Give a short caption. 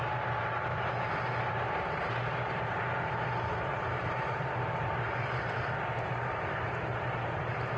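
MARC diesel commuter train pulling away on the rails: a steady low rumble of locomotive and wheels with a faint high whine, slowly fading as it recedes.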